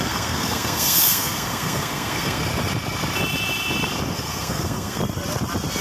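Steady, loud rumble of road and wind noise from a vehicle moving along a city street, with a short high-pitched horn-like tone about halfway through.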